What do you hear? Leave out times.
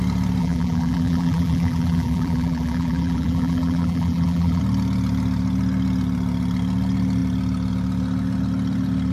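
Audi R8's V10 idling steadily as the car creeps forward at walking pace.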